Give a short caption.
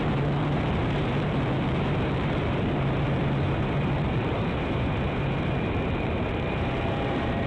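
Radio-controlled powered glider's motor and propeller running with a steady low hum, under heavy rushing wind noise on the onboard microphone.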